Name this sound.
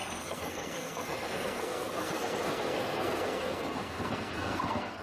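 crossing bell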